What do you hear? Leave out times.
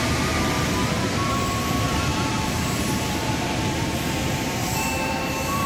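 KAI CC 206 diesel-electric locomotive running past with a heavy engine rumble.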